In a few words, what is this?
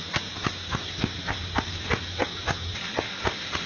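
taps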